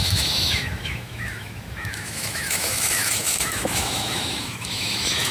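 A puppy rustling and crackling through dry fallen leaves as it wriggles and plays, with a run of faint short chirps a second or two in.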